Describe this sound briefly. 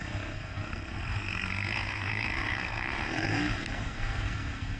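Dirt bike engine revving up and down as the bike is ridden hard, with heavy wind rumble on the helmet-mounted microphone.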